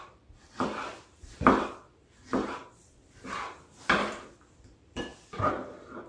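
Kitchen knife cutting raw tuna into cubes, the blade coming down onto a wooden cutting board in a run of about eight separate strokes, roughly one a second.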